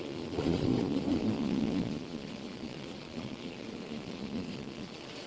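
Thunder rumbling, swelling about half a second in and slowly dying away, over the steady hiss of rain.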